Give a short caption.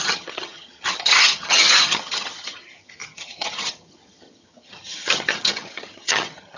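Clear zip-lock plastic bags holding a Mechanix construction kit's metal and plastic parts crinkling as they are handled, with the small pieces inside clicking together.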